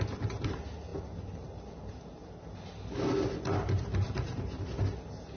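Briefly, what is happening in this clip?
Hands pressing soft tart dough up the sides of a round tart pan and shifting the pan.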